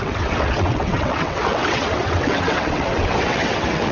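Sea water splashing around legs wading through the shallows, growing a little louder about one and a half seconds in.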